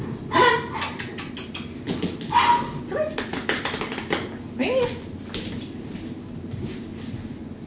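A poodle puppy giving a few short barks and yips, at about a half, two and a half and four and a half seconds in.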